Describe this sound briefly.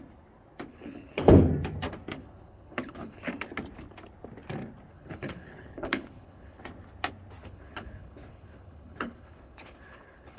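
Footsteps and knocks on wooden deck boards: irregular taps and clicks.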